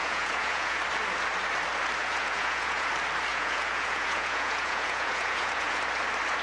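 A large banquet audience applauding in a long, steady standing ovation.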